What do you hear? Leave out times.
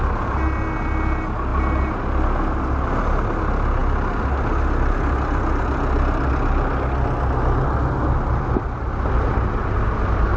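Vintage tractors driving past one after another with their diesel engines running in a steady low throb.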